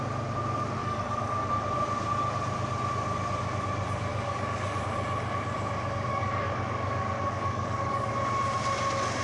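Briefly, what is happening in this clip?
A freight train of autorack cars rolling steadily past, with continuous wheel and rail noise.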